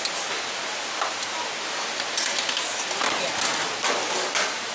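Stainless steel pot, steamer tier and metal ladle clinking and knocking together as a vendor scoops from the pot and sets the steamer back on, a run of sharp metal clinks that are loudest in the second half, over a steady background hiss.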